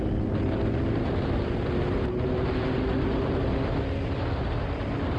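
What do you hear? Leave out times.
Motorcycle cruising in sixth gear: heavy wind rush buffeting the camera's microphone, with a steady engine note underneath.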